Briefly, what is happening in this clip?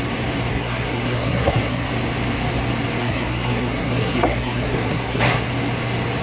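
Steady low hum of kitchen machinery such as ventilation.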